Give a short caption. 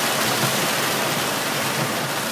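Heavy rain falling on a car's roof and windows, heard from inside the cabin: a steady hiss with scattered sharper drop hits.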